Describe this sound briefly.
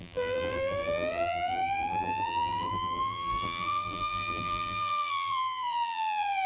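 A boy's voice mimicking a siren into a microphone. A few short vocal calls come first.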